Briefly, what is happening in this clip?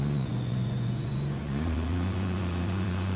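Jet boat engine running under way, its pitch stepping up and down as the throttle changes.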